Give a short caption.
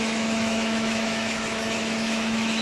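Cardboard baler and its feed conveyor running: a steady mechanical hum with a constant low tone and a higher tone that comes and goes, over a broad hiss.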